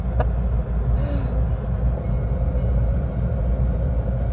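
Steady low rumble of a car's engine idling, heard from inside the stopped car's cabin, with a few light clicks right at the start.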